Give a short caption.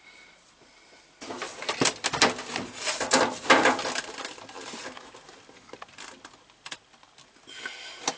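Black plastic drain pipe and trap fittings being handled and worked together by hand.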